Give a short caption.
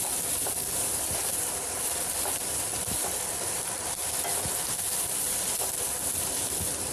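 Wooden spatula stirring and scraping grated carrot and onion frying in oil in a non-stick pan, over a steady sizzle.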